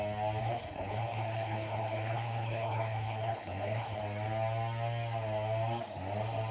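A small engine running steadily, its pitch wavering slightly, dipping briefly about three and a half seconds in and again a couple of seconds later.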